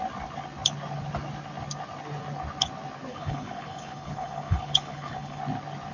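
Computer mouse clicking: about half a dozen short, sharp clicks roughly a second apart, over a steady low hum.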